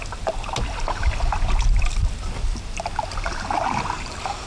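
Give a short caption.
Canoe paddle strokes, with water splashing and dripping off the blade.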